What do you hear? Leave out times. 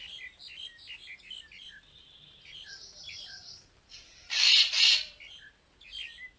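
Racket-tailed treepie calling.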